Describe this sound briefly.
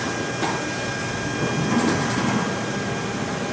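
Steady hum and hiss of machinery in an indoor animal enclosure.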